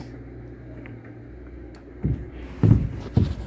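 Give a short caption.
Several dull thumps and knocks on the plywood roof sheathing as people shift and move on it, over a steady low hum.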